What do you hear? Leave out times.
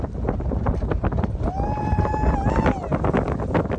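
Heavy wind buffeting the microphone over a vehicle's engine rumble, with rough knocks and rattles throughout.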